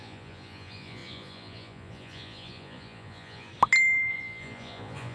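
A single bright ding near the end: a sharp click, then a clear ringing tone that fades out over about a second.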